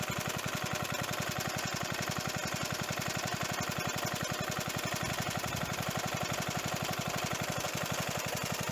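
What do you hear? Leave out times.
1985/86 Briggs & Stratton 3.5 hp single-cylinder lawn mower engine running smoothly.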